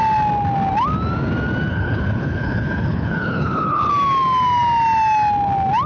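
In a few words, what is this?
siren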